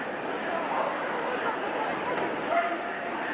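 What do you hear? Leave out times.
Dogs yipping and barking repeatedly over a constant murmur of many voices in a crowded hall.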